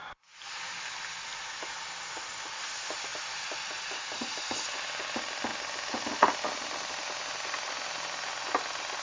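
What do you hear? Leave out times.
Compressed air hissing through a tiny pneumatic motor made entirely of paper.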